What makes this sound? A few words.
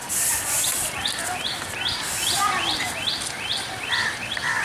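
bird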